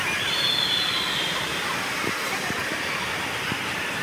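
Echoing indoor waterpark din: a steady wash of many distant voices and rushing water, with a brief high shout about half a second in.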